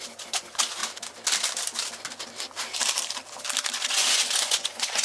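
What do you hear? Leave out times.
Fingers pressing and patting shortbread dough flat in a baking tray lined with baking paper, making a run of soft taps while the paper crinkles and rustles.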